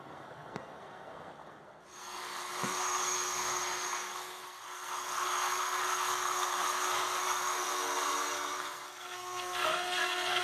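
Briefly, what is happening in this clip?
A Dremel rotary tool runs at high speed, cutting plywood kit parts free of their sheet.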